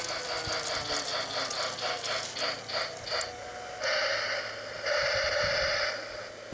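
Battery-powered toy steam locomotive running on plastic track: a regular clicking about four times a second, with a motor whine that falls in pitch as it slows. It is followed by two hissing bursts of about a second each.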